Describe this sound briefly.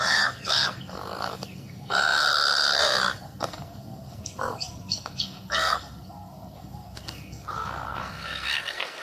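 Silver gulls calling.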